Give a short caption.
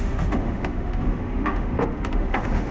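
A vehicle rolling slowly over a rough, potholed dirt driveway: a steady low rumble with scattered knocks and rattles as it jolts over the bumps.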